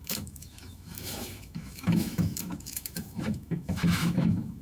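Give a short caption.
Steel spanner clicking, scraping and knocking against the nut and ball-joint stud of a rear anti-roll bar drop link as it is fitted and tightened by hand.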